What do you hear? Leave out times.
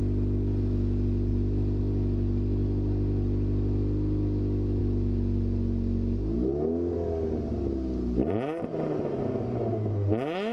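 Renault Sport Clio RS III's 2.0-litre four-cylinder engine through an R3 exhaust, running steadily at idle.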